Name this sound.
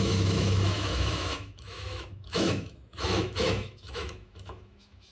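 power tool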